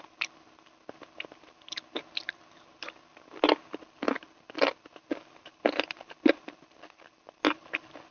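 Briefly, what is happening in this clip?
Close-miked chewing and mouth sounds of a person eating chicken curry and Maggi noodles.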